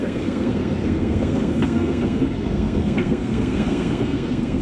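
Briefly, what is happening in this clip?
Freight train rolling past at close range: a steady rumble of wagon wheels on the rails, with sharp clicks from the wheels.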